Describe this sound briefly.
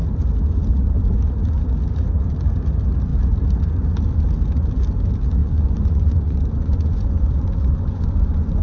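Car driving: a steady low rumble of engine and road noise.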